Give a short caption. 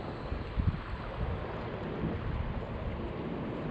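Wind buffeting the microphone over the steady rush of river water.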